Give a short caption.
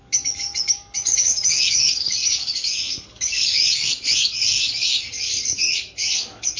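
Lovebirds chattering: a dense stream of rapid, high-pitched chirps and squeaks, broken by several brief gaps.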